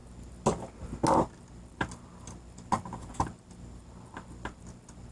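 Hand-tool handling noise: a screwdriver and a plastic-and-metal electrical plug clicking and knocking while wires are fitted into its terminals. About eight short, sharp clicks, the loudest a little over half a second in.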